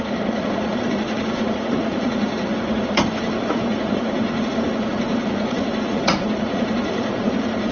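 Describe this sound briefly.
MIG welder arc crackling on car-body sheet steel in separate welds.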